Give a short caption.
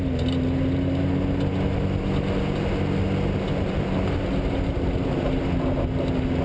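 BMW E30 325's straight-six engine revving up and falling back repeatedly as the car is drifted, with the tyres squealing in several bursts.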